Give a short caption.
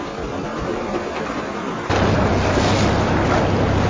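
Zodiac inflatable boat under way: the outboard motor runs under the rush of sea water and wind buffeting the microphone, with scattered splashes.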